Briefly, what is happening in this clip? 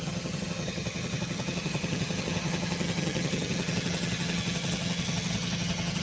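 1978 Honda Hawk II CB400T's air-cooled parallel-twin engine idling steadily through an aftermarket muffler.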